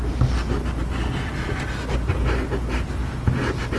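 Chalk stick scratching on construction paper in short, faint strokes as thick lines are drawn.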